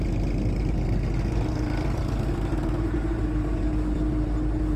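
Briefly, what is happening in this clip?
Tractor-driven groundnut (peanut) thresher running steadily under load, a continuous mechanical drone with a constant hum as threshed peanuts stream out of its chute.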